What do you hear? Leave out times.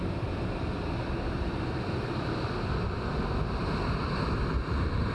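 Boeing 737-800's CFM56-7B turbofans running at takeoff thrust as the jet rolls down the runway: a high whine over loud jet noise.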